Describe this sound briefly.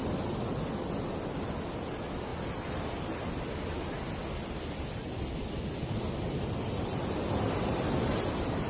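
Surf breaking on a sandy beach and washing around rocks.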